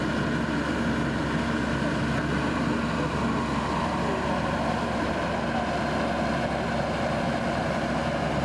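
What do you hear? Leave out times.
Forestry forwarder's diesel engine running steadily while its hydraulic crane and grapple are worked.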